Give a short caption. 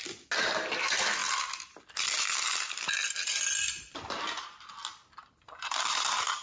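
Small plastic toy containers handled and opened over a glass dish of slime, with beads and other add-ins clinking and rattling against plastic and glass. The sound comes in a series of short clattering bursts with pauses between.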